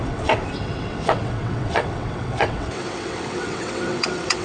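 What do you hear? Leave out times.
Kitchen knife cutting raw potatoes on a wooden cutting board.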